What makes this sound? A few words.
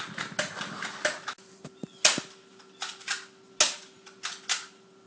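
clicks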